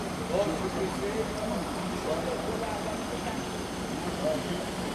Rue Auguste Blanqui, Saint-Denis, France - Place de la Halle C&A
This recording is one of a series of recording mapping the changing soundscape of Saint-Denis (Recorded with the internal microphones of a Tascam DR-40).